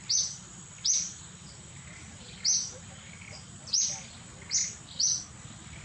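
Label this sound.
bird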